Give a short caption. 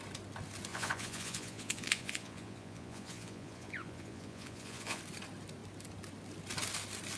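Budgerigar chewing and tearing at a toy of shredded strips: faint, irregular crinkling and rustling in short bursts, with small clicks.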